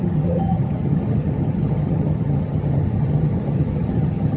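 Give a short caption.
Combine harvester running steadily under load while harvesting soybeans, heard inside the cab as a deep, even hum.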